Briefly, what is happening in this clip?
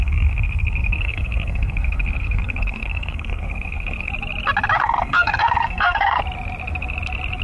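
A steady chorus of boreal chorus frogs, each call a short rising trill, with loud bursts of rattling, honking calls from sandhill cranes over it.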